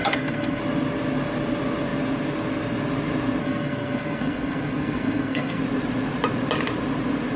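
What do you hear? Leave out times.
A plastic tub of acorn jelly being peeled open and handled, with crackling and a few knocks.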